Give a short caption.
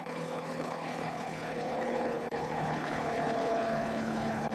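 Hyundai Genesis Coupe race car's 3.8-litre V6 running on a chassis dyno.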